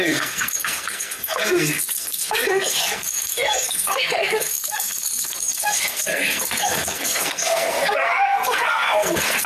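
A dog whining and yipping in a run of short high calls, the excited noises of a dog greeting its owner home after a long absence, with a man's voice talking to it.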